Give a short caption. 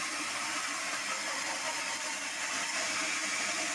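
Band sawmill running, its blade cutting lengthwise through a hard acacia board: a dense sawing hiss over the steady hum of the machine.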